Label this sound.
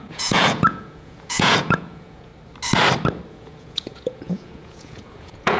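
glass beaker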